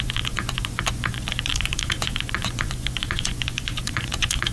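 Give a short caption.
Mode SixtyFive 65% custom mechanical keyboard with a copper bottom case, in its isolated top-mount configuration, being typed on continuously.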